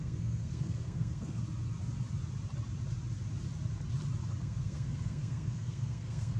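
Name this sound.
engine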